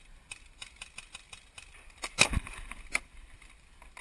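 Paintball markers firing across the field: scattered sharp pops, several a second, with a louder knock about two and a half seconds in.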